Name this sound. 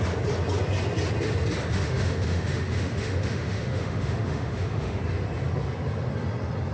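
freight train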